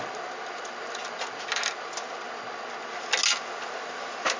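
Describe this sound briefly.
Light metallic clicks and clinks of a small wrench and pliers on the steel clamps of a milling-machine setup as the workpiece is unclamped.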